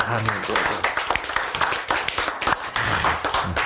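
Hand clapping from a small group, with voices mixed in.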